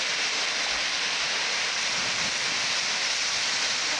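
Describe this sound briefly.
Steady hiss and wash of small surf breaking and running up a sandy beach, swelling slightly now and then.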